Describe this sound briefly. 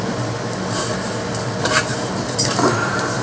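Hands pressing and working gritty potting soil into a terracotta pot: rustling, crunching soil with scattered sharp ticks of grains against the clay, three of them louder. A steady low hum sits underneath.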